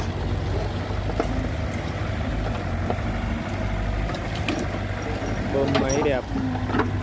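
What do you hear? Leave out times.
Mitsubishi MM35 mini excavator's diesel engine running steadily under digging load while the bucket works a heap of soil, with a few short knocks.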